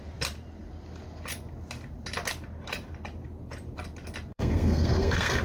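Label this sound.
cordless drill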